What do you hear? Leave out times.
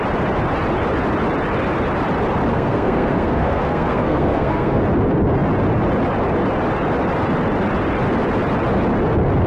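Loud, steady rush of wind over a camera riding on a Radian RC glider in a fast dive.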